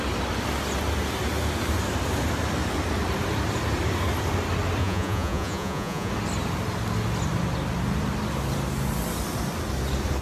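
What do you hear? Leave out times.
Wind buffeting a phone's microphone.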